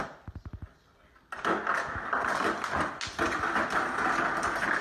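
A dog working a refrigerator's water dispenser with its muzzle and paw: a quick run of licks and taps on the dispenser paddle, then about one and a half seconds in water starts pouring from the dispenser with a steady splashing hiss while the dog laps at the stream.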